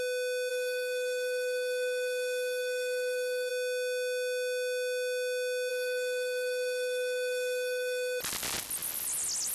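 Square-wave tone from a Bitwig Parseq-8 step modulator running at audio rate, flipping between two steps at +1 and −1: a steady, buzzy mid-pitched hum. About eight and a half seconds in it breaks into a harsh, noisy sound with sweeping high pitches.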